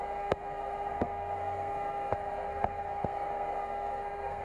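Lada Niva's engine idling steadily, with a constant high hum over a low, uneven rumble. About five sharp clicks or knocks sound through it.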